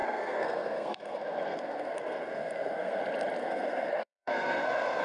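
MSR XGK multi-fuel stove burner running flat out on diesel fuel, a loud steady rushing roar of pressurised flame. The sound cuts out for a moment about four seconds in.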